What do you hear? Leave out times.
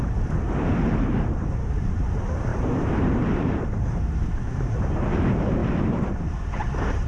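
Heavy wind buffeting the microphone of a camera carried along at racing speed in a road-bike criterium, rising and falling in gusts.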